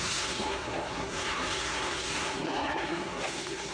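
A child drinking from a plastic bottle of iced tea: faint sips and breaths, with a short hum-like vocal sound just before the three-second mark. A faint steady hum runs underneath.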